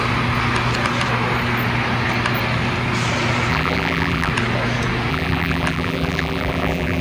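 Model freight train rolling past on its track: a steady low hum under an even rolling noise, with scattered light clicks.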